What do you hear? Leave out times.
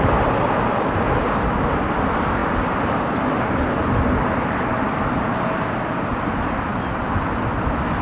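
Kawasaki P-1 patrol aircraft's four IHI F7 turbofan engines, a steady rushing jet noise as the aircraft lands and rolls along the runway, with a faint steady whine at times.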